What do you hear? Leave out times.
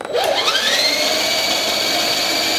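Small electric rotor motors of a toy coaxial R/C helicopter spinning up with a rising whine, holding steady, winding down.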